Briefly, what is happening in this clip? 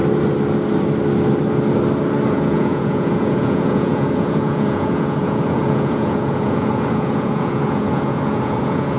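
John Deere 8R tractors' diesel engines running steadily under load as they pull KMC six-row peanut pickers, mixed with the pickers' threshing machinery.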